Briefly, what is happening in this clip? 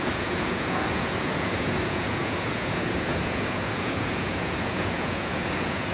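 Steady, loud roar of palm oil mill machinery running: an even rushing noise with a faint low hum underneath.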